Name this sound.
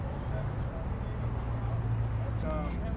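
forklift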